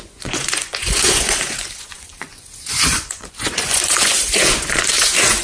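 Slime being squeezed and pressed by hand, sticky crackling sounds in irregular bursts, with a quiet gap about one and a half seconds in.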